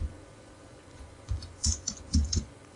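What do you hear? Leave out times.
Typing on a computer keyboard.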